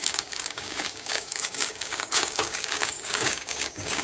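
Thin plastic packet crinkling and crackling as it is squeezed and shaken to pour out powdered chilli mix.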